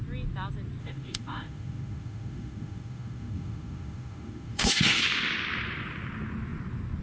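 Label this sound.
rifle shot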